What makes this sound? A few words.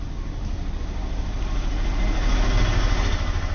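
vehicle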